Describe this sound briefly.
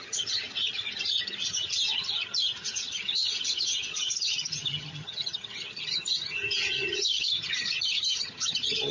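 Several budgerigars chattering continuously in a dense, overlapping stream of short high chirps, with a few brief held whistled notes.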